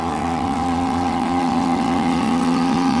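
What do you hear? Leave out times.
Diesel engine of a pulling vehicle running hard at a steady pitch, growing gradually louder.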